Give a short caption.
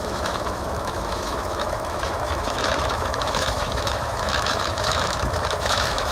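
Black plastic sheeting of a hive insulation wrap rustling and crinkling as it is handled and pulled into place, with irregular crackles.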